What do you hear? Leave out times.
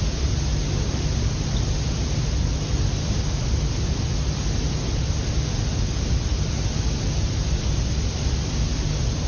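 Steady noise: a constant hiss over a low rumble.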